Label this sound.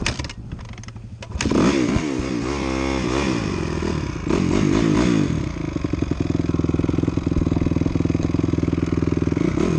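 motorcycle engine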